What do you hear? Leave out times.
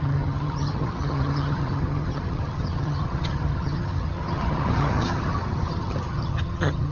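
Street ambience: a steady low rumble of car engines.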